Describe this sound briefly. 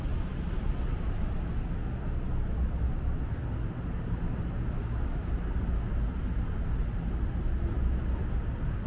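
Steady low rumble of outdoor city ambience, even throughout with no distinct events standing out.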